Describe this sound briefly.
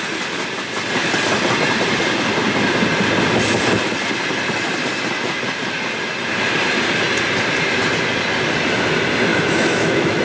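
A freight train of open-top wagons rolls past close by: a steady rumble of wheels with clickety-clack over the rail joints.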